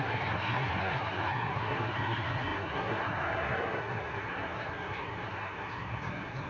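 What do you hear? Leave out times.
Embraer 175 regional jet on its take-off roll, its twin GE CF34 turbofans at take-off power: a steady rumble with whining tones that slide down in pitch as it passes.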